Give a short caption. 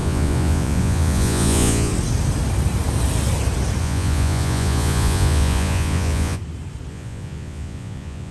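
Street traffic on a wet road: cars and motorbikes passing.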